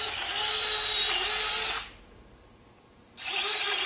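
CAN-bus servos turning the ring gears of a 3D-printed three-bearing swivel duct through brass pinion gears, a steady gear-motor whir with a wavering whine as the duct swivels. The movement stops about one and a half seconds in and, after a pause of over a second, starts again near the end.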